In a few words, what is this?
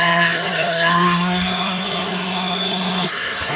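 thickness planer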